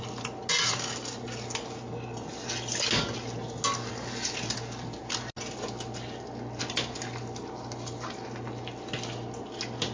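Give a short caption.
Metal potato masher crushing fresh strawberries in a stainless steel pot: soft crushing of the fruit with taps and clanks of the masher against the pot.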